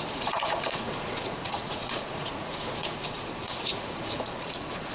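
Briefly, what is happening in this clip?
Scattered sharp clicks and clinks of hand tools and ignition parts being handled in an engine bay while spark plugs and ignition coils are refitted.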